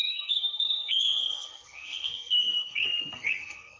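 A run of high, bird-like whistled chirps. Several notes are held briefly and step down in pitch, over a faint steady lower tone, and the sound fades out near the end.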